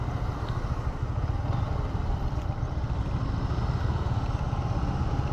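Yamaha MT-15's single-cylinder engine running steadily as the bike rides slowly through city traffic.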